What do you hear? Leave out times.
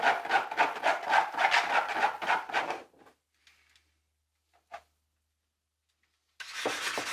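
Sandpaper rubbed by hand over a welded metal fitting's flange through wet epoxy: quick back-and-forth scratching strokes in several stretches, broken by short pauses and one longer pause early on.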